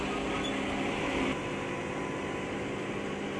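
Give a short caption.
Steady hum of a coastal freighter's machinery, a drone with several steady tones running under the cargo boom as a motorcycle is lifted.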